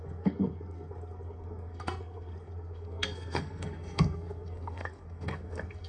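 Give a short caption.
A metal spoon stirring chunks of mutton in a thick, wet tomato-and-spice masala inside a pressure cooker: irregular scrapes and knocks of the spoon against the pot, with wet squelching of the mix. A steady low hum runs underneath.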